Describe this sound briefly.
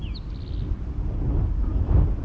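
A bird calling in fast runs of short, high, downward-sliding chirps, in several phrases with pauses between them. Under the calls runs an uneven low rumble of wind on the microphone.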